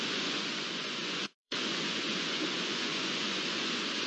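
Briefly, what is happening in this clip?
Steady, even hiss from an outdoor webcam's microphone.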